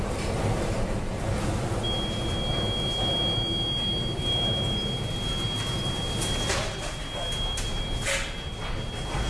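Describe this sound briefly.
Storm wind and heavy sea heard from a bulk carrier's bridge in a hurricane, a loud steady rumbling noise.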